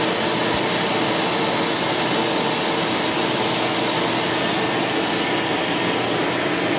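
Steady whirring hiss with a faint hum, unchanging throughout: the vacuum pump keeping the fusor's glass bell jar evacuated while it runs.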